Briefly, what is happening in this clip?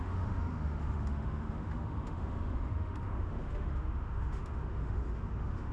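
Steady city road traffic heard from a moving bicycle: cars passing close by, their engine hum rising and falling as they go, over a constant rush of tyre and road noise.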